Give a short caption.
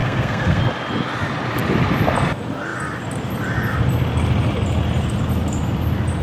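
Roadside ambience: motor vehicles passing on the road, with crows cawing.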